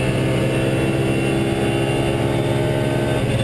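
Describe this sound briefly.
BMW Z4 GT3's V8 race engine at full throttle, heard from inside the cockpit, its pitch climbing steadily through the gears.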